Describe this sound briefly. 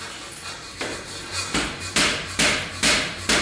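Large air power hammer striking a hot steel billet.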